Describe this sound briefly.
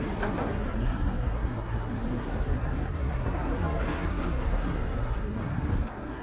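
Mountain bike descending a rough dirt trail at speed: wind rushing over the mic, with tyre noise and the bike rattling and clattering over bumps.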